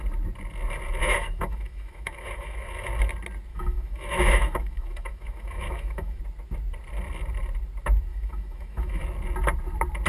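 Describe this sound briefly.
Keelboat sailing under way: a steady low wind rumble on the microphone and water rushing along the hull.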